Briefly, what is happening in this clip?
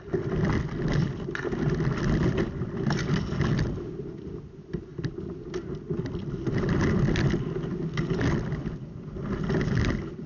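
Kayak hull pushing through thin skim ice: a steady grinding scrape along the hull, broken by repeated bursts of cracking and tinkling ice shards.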